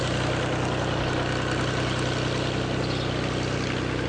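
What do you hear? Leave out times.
Beechcraft A36 Bonanza's piston engine and propeller running steadily at low taxi power.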